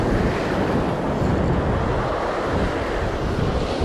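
Surf breaking and washing over shoreline rocks, mixed with wind buffeting the microphone: a steady, loud rushing noise with a gusty rumble.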